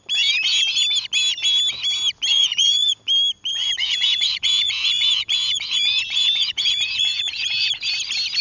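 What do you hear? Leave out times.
Juvenile ospreys calling.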